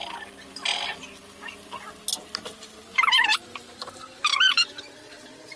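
Silicone brush turning chicken drumsticks in thick sauce in a non-stick pan: wet scraping and squelching, with two short, wavering high squeaks around the middle.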